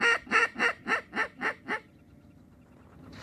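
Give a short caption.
Mallard quacking.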